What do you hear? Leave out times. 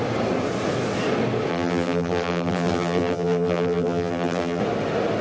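Bombardier T1 subway car running at a steady speed through a tunnel, heard from inside the car: an even rumble of wheels on rail with a faint tone held at one pitch.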